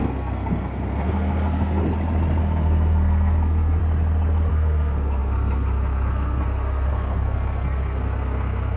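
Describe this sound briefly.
Diesel pickup truck's engine running on the road, heard from inside the cab.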